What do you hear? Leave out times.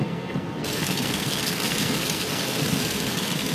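Heavy rain on a moving car together with the hiss of tyres on a wet freeway, heard from inside the cabin. It is a steady noise.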